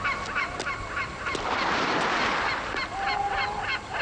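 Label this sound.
geese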